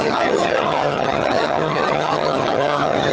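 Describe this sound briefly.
Crowd of spectators chattering, many voices overlapping at a steady level in a large hall.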